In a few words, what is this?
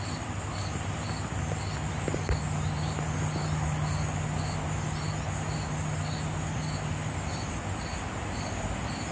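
cricket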